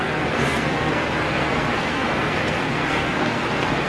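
Steady room noise with no speech: an even hiss with a low hum underneath and no distinct events.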